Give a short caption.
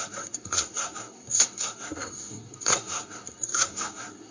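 Kitchen knife chopping fresh herbs, green onions and dill, on a plastic cutting board.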